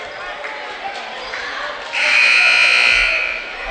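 Gym scoreboard horn sounding one long buzz of a little over a second, about two seconds in, signalling the end of the break before the fourth quarter. Crowd chatter in the gym carries on underneath.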